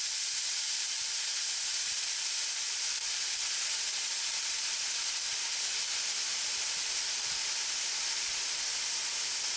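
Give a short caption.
Chopped vegetables sizzling in hot oil in a nonstick frying pan.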